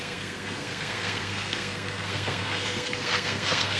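Cloth rustling as a blanket is unfolded and spread over a seated man's lap, growing louder from about a second in, over a steady low hum.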